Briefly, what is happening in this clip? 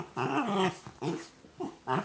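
Two small dogs play-fighting, growling over and over as they wrestle.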